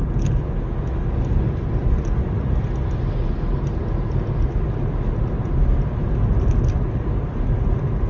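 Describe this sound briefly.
Steady low road rumble of a car cruising at freeway speed, heard from inside the cabin: tyre and engine noise with light clicks now and then.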